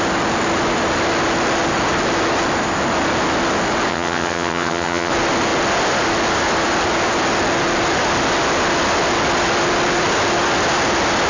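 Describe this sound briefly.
Onboard sound of an E-flite Timber RC plane in flight, heard from an action camera on its belly: loud rushing wind over the camera with the steady whine of its brushless electric motor and propeller.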